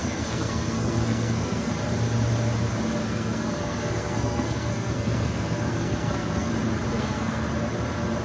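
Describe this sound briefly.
Steady drone of the fans and blowers of a continuous furnace plant: an even machine noise with a low hum and a few held tones, unchanging throughout.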